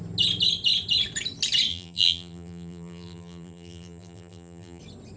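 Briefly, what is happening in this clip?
Yellow lovebirds chirping.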